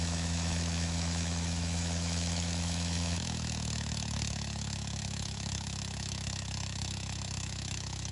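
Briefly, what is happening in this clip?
The nine-cylinder Gnome Monosoupape rotary engine of a Fokker E.III Eindecker reproduction is running on the ground, its propeller turning.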